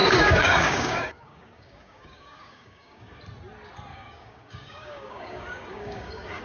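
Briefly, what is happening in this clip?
Crowd talking in a gym, with a few knocks of a basketball bouncing on the hardwood floor.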